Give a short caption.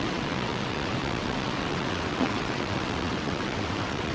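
Steady rushing of a mountain stream and small waterfall, an even noise with no breaks.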